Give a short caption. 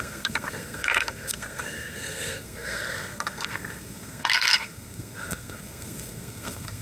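Clicking and rattling of a homemade Lego coin-operated candy dispenser, with plastic bricks and a nickel clattering as its lever is worked.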